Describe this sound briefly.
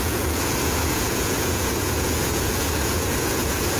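Artificial rock waterfall pouring into a pond.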